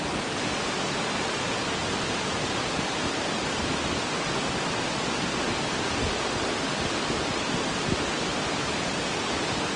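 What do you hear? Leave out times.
Steady rush of water pouring over a small river dam: an even, unbroken hiss.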